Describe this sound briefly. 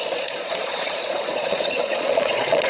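Underwater ambience picked up by a camera: a steady rushing water noise.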